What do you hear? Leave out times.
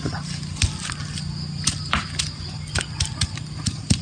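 Stone pestle pounding garlic cloves on a flat rock.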